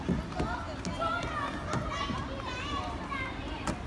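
High-pitched babble and chatter from young children. A few sharp knocks from hands and shoes on a plastic slide come through it, the loudest a fraction of a second in.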